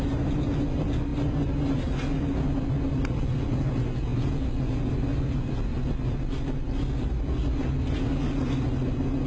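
Container ship underway in storm seas: a loud, steady low rumble with a constant hum, the ship's engine drone mixed with wind and sea noise.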